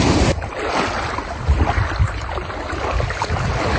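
Shallow sea water sloshing and splashing as a child wades through it pushing a prawn net. It opens with a short rush of noise that stops abruptly about half a second in.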